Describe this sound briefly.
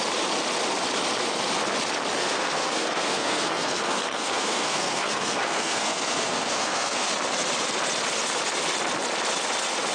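AgustaWestland AW101 Merlin helicopter hovering: steady, loud rotor and turbine noise mixed with wind buffeting the microphone in the rotor downwash.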